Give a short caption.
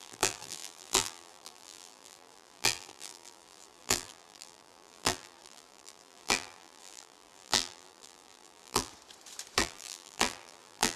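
ParangXL parang (heavy machete) chopping into a standing tree trunk about 12 cm across.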